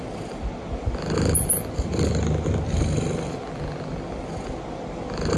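Pet cat purring steadily, the low purr swelling and easing in slow waves.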